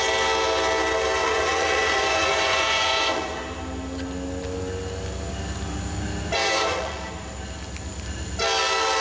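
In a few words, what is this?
train horn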